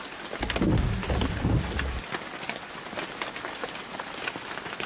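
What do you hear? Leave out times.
Steady rain falling.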